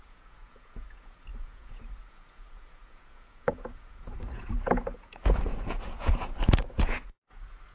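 Underwater knocks, clicks and scrapes as a speared sea bream is handled on the speargun shaft, growing dense and loud about four seconds in and breaking off abruptly near the end, over a faint water hiss.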